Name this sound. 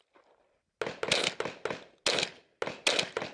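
shotgun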